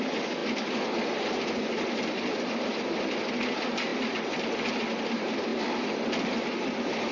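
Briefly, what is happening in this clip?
Large chain-plate-fed wood chipper running and chipping logs: a loud, steady machine noise with a dense clatter of small clicks and knocks as the wood is broken up.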